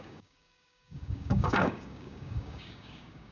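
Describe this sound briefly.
Elm boards and panels knocking and clattering against one another as they are lifted and set down: about twenty sharp wooden knocks at irregular intervals, some in quick pairs.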